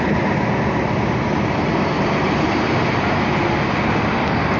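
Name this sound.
bus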